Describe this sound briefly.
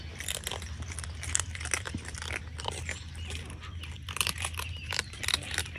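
Several cats chewing dry kibble: a dense, uneven run of quick crisp crunches.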